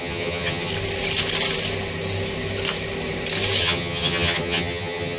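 Ice cubes being dropped into a plastic cup of cendol: a few brief rustling scrapes and light clicks, over a steady low hum.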